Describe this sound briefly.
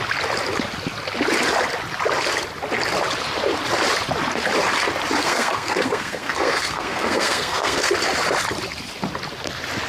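Sea waves washing onto a rocky shore.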